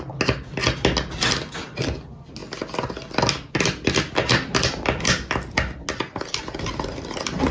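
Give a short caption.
A spoon stirring slime mix in a mixing cup.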